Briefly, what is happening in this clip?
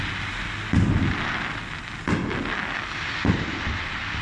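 Aerial firework shells bursting: about nine sharp bangs at irregular intervals, each trailing off in a rolling echo, over a steady hiss between them.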